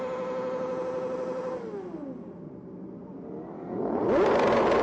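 Two motorcycles ride past one after the other, each engine climbing in pitch, holding, then dropping away as it goes by. The second is louder and passes closest near the end.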